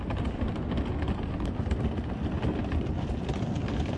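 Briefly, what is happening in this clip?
Hard-shell suitcase wheels rolling over paving stones.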